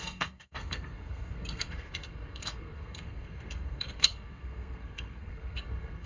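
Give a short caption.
Light clicks and taps of small die-cast toy truck parts being handled and fitted together by hand.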